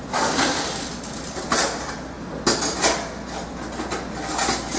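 Kitchen clatter: a handful of separate clinks and knocks of dishes and cutlery spread over several seconds, as a fork is fetched.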